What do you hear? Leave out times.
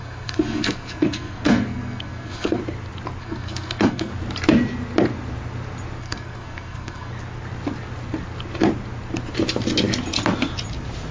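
A beagle gnawing a bone: irregular sharp cracks and clicks of teeth on bone, coming in clusters.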